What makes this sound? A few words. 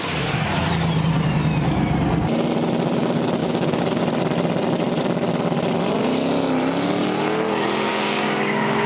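race car engine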